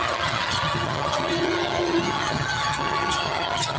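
Steady arena crowd murmur from a basketball broadcast, with a basketball being dribbled on the hardwood court.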